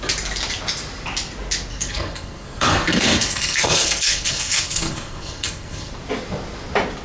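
Hands handling small plastic model parts and packaging: scattered light clicks and rustles, with a denser burst of rustling about two and a half to four seconds in.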